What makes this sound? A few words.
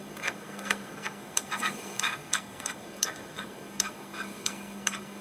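cotton bud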